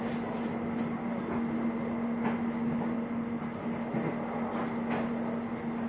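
Electric airport rail link train running, heard from inside the carriage: a steady rumble with a constant hum and a few light clicks.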